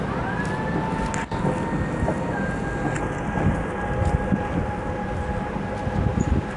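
Tatra T3 trams rolling slowly around a tight turning loop, with steady high-pitched squealing tones held for several seconds over a low rumble, typical of steel wheels squealing on a sharp curve. A single sharp click about one and a half seconds in.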